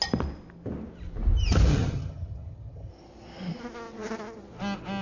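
A fly buzzing about, its pitch rising and falling as it moves. It passes loudest about one and a half seconds in. There are a few sharp clicks near the start.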